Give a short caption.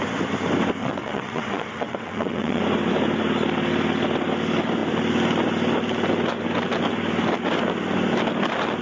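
Kawasaki Vulcan 800 V-twin engine running through Vance & Hines Straight Shots exhaust with the baffle plugs removed, with wind rushing over the microphone while riding.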